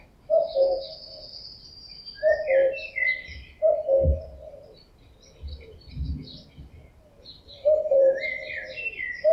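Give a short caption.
Male common cuckoo calling its two-note "cu-coo".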